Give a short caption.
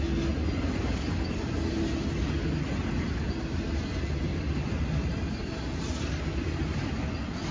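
Cars of a long Norfolk Southern intermodal freight train rolling slowly past: a steady rumble of steel wheels on the rails.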